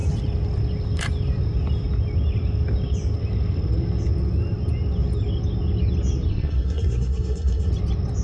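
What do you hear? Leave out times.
Outdoor lakeside ambience: a steady low rumble and hiss with faint bird chirps.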